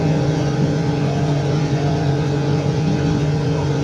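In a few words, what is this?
hum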